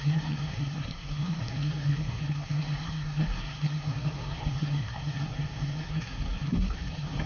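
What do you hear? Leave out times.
Steady rush of water and wind as a J-35 sailboat moves along under sail.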